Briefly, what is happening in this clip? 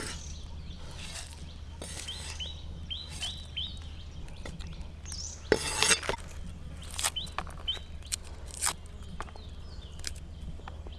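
Large kitchen knife chopping red chilies on a wooden chopping board.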